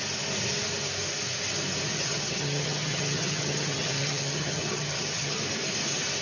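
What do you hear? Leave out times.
Marble floor polishing machine running steadily, its motor humming and its pad grinding over the wet marble floor with an even hiss. The hum wavers a little in strength.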